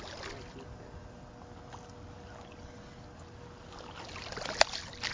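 Wind buffeting the microphone in a low steady rumble over shallow water, with a sharp knock about five seconds in.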